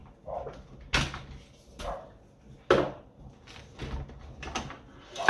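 Hard plastic clicks and knocks as the rear hose of a Dyson DC50 vacuum is worked free of its plastic clip, with light handling rattle between them; the loudest knock comes near the end as the hose comes out.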